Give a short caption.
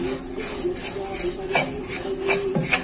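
Wooden spatula scraping and stirring semolina (rava) being roasted in ghee in a nonstick pan.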